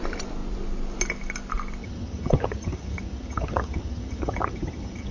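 Mouth sounds of a person chewing food and gulping water from a glass mug: soft, irregular wet clicks and swallows.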